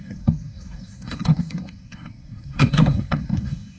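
Scattered knocks and clunks from a bow-mounted Minn Kota PowerDrive V2 trolling motor and its mount being handled on the boat's deck, the loudest cluster about three seconds in.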